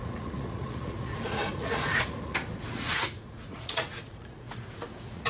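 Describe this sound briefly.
Pencil scratching on a wooden board while marking an angle line against a bevel square.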